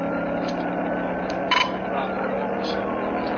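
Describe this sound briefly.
Patrol car's engine and road noise at highway speed, heard from inside the cruiser.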